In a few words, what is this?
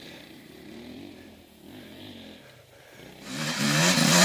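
motorcycle engine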